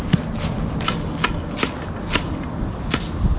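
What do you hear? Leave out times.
Footsteps through dry grass and brush.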